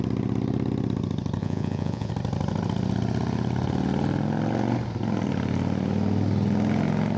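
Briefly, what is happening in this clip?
Custom Harley-Davidson Softail chopper's V-twin engine idling with a rapid, even pulse.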